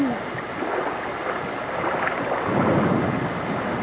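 Wind and lake water rushing past a canoe under sail: an even rushing hiss of wind on the microphone and choppy water along the hull, swelling slightly about three seconds in.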